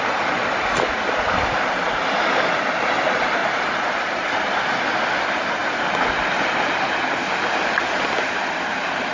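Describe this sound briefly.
The flooding Tisza river rushing past in a steady, even wash of water noise, with a few faint ticks.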